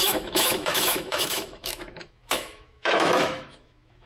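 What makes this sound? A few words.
ratchet wrench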